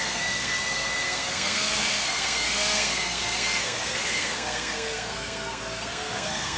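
A motor running with a steady whine that wavers in pitch, louder about two to four seconds in.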